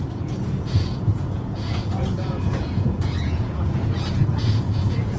Tram Line 1, Amsterdam
Interior of Tram Line 1 in Amsterdam.